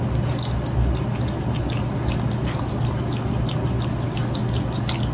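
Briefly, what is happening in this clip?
A cat eating wet minced venison from a ceramic bowl: quick, irregular wet chewing and lapping clicks, over a steady low hum.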